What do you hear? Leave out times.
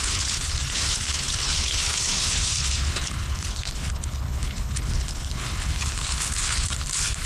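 Wind buffeting the microphone with a steady low rumble, over a hiss of rustling grass and leaves dotted with small crackles.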